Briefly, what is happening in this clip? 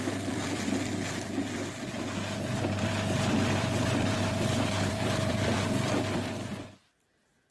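Drum carder running with a steady hum, its toothed drums spinning as wool fibre is fed in and carded.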